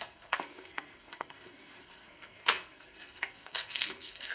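Hands working open a taped poster package: scattered rustles, scrapes and small snaps of paper and tape, with a sharp snap about two and a half seconds in and a cluster of rustling about three and a half seconds in.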